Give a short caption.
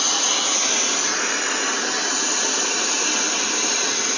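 Handheld gas blowtorch burning with a steady hiss, its tone shifting a little as the flame is moved, heating a copper pipe joint to melt tin solder into it.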